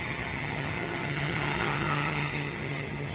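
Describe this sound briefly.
Heavy road traffic: truck and motorcycle engines running and tyres rolling past, with horn toots a few times.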